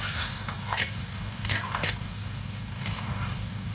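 A few sharp clinks and clatters of cooking utensils against a pot or pan, over a steady low hum.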